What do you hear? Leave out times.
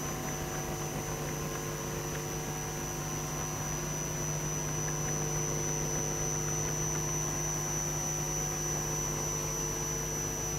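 Steady electrical mains hum with a thin, steady high-pitched whine above it, picked up through the chamber's open microphone feed; nothing else stands out.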